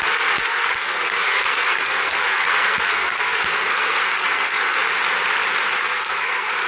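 A large crowd applauding in a big hangar, a dense steady clapping with a few louder single claps close by in the first few seconds. The applause starts to die away near the end.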